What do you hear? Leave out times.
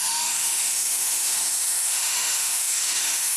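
Handheld angle grinder running with an abrasive disc pressed against wood, grinding down its surface: a steady motor whine under a continuous scraping hiss.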